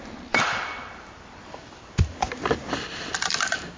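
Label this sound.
froe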